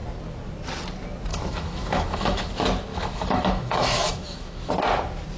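Gloved hands pulling a cordless drill's battery pack out of its cardboard box: a quick run of cardboard scrapes and rustles with sharp plastic knocks, the loudest knock near the end.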